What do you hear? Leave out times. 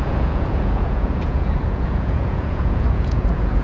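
Steady city traffic noise, a continuous low rumble with a few faint clicks.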